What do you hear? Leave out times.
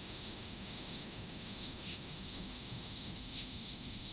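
Large brown cicada (aburazemi) singing a continuous high, sizzling buzz made of very rapid fine pulses.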